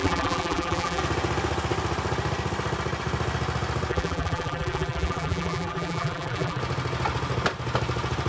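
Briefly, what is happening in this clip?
Engine-driven horizontal bandsaw mill running steadily as its band blade saws through a hard teak log.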